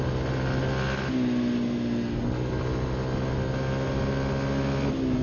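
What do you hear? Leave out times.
Off-road motorcycle engine running hard at high revs across open flat ground, held up against its rev limiter. The engine note climbs slowly.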